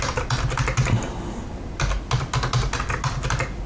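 Typing on a computer keyboard: two quick runs of keystrokes, as a password is typed and then typed again to verify it, with a single sharper key click near the end.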